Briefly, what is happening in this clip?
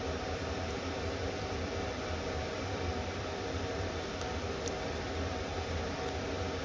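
Steady fan and machinery hum of a server room.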